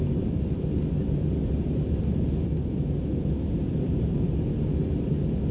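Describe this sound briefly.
Steady in-cabin noise of an Airbus A320 in flight: a deep, even rumble of engines and airflow heard from a window seat.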